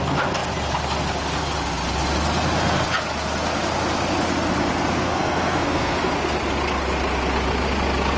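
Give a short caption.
Jeep engines idling and running at low speed on a rocky off-road trail, a steady hum.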